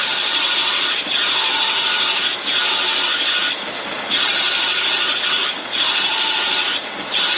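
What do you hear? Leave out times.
A 47/64-inch twist drill boring into a bearing-bronze water-pump bushing turning in a 1911 Hendey lathe.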